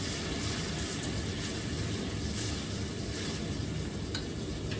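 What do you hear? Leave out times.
Food sizzling in a hot pan.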